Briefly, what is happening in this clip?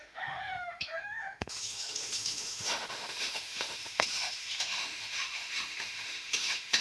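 Sliced shallots, garlic and chillies sizzling in hot oil in a wok, with a metal spatula clicking and scraping against the pan as they are stirred.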